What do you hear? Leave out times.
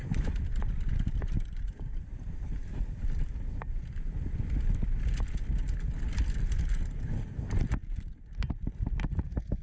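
Mountain bike descending a dirt trail at speed: tyres rumbling over the ground, constant wind buffeting the microphone, and frequent sharp rattles and clacks from the chain and bike over bumps.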